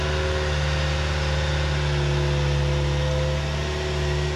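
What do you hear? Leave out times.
Diesel engine of heavy earthmoving equipment running steadily.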